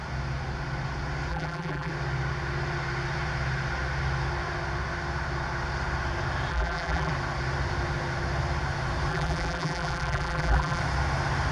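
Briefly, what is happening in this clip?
Twin WDG4 diesel-electric locomotives with EMD 16-cylinder two-stroke engines, working at full throttle to haul a loaded freight uphill. Their deep, steady engine drone grows louder as they approach.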